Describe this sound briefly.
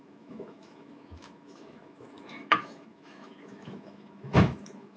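Sporadic light clicks and knocks of a toddler's spoon against a plastic plate.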